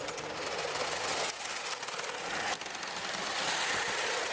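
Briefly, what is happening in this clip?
1:32 scale butane-fired live steam locomotive running on track.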